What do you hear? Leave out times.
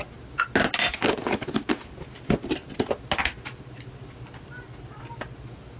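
Metal spoon scooping and scraping flour in a plastic measuring cup, with clinks and taps of kitchen utensils against a metal sieve and bowl, in three spells of quick clicks.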